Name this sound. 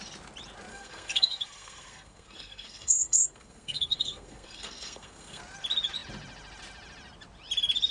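finch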